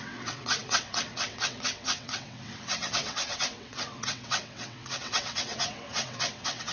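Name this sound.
grater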